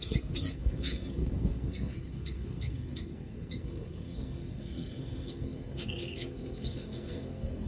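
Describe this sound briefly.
Munia nestlings begging.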